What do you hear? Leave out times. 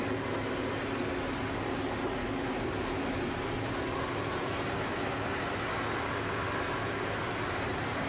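Mack ENDT673 Thermodyne turbocharged diesel of a 1978 Mack CF611 fire truck running steadily while the truck cruises at highway speed.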